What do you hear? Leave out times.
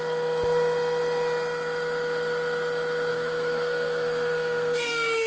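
Benchtop thickness planer running with a steady motor hum.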